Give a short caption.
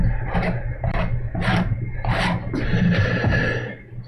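Fingers dabbing and smearing oil paint on a stretched canvas: a run of soft taps and rubbing strokes over a low steady hum.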